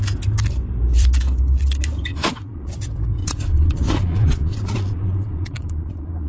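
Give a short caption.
Enamelled copper magnet wire being handled and pressed into the slots of an electric motor stator during rewinding: many small, irregular metallic clicks, jingles and scrapes.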